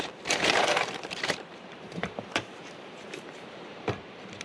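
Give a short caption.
Gloved hands pressing and working a rubber roof-pipe boot down onto a metal roof over fresh caulk.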